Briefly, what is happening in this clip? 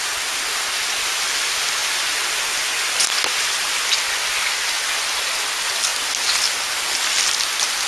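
Outdoor woodland ambience.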